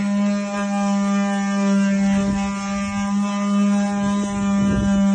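The 'canto' of a wooden ox cart: its wooden axle grinding in its wooden bearings as the solid wheels turn, giving a loud, steady, droning whine that pulses slightly. A few knocks come about five seconds in.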